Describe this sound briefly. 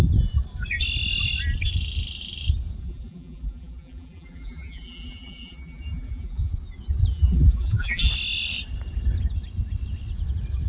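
Songbirds singing in open country.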